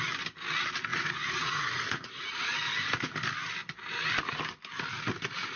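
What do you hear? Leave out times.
Plastic toy cars, among them a toy monster truck, rolled and pushed by hand across a hard tabletop: a steady scraping, rolling noise with brief breaks as each car is stopped and moved again.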